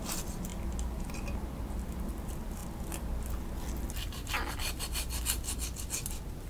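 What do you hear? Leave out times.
Dorco kitchen knife sawing back and forth through the tough skin of a raw salmon fillet in several bouts of quick rasping strokes, the dull blade struggling to cut through.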